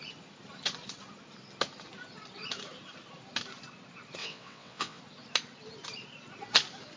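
A series of about nine short, sharp strikes at uneven intervals, roughly one a second, the loudest near the end, over a faint low background.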